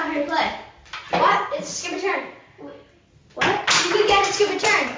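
Children's voices talking, with a brief pause about two thirds of the way through, followed by a few sharp clicks or claps among the voices.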